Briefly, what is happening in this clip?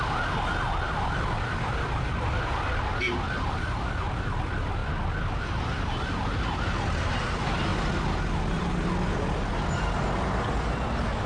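Wind buffeting an action camera's microphone, with road traffic around, during a bicycle ride.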